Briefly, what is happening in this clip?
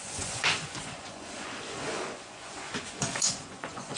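Plastic Lego pieces clicking and clattering on a wooden tabletop as they are handled and pressed together.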